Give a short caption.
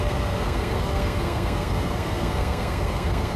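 Steady low rumble inside a parked car's cabin.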